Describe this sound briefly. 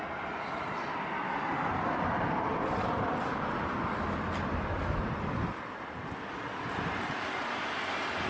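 Lockheed C-130H Hercules's four Allison T56 turboprop engines droning as it flies low on landing approach, swelling louder.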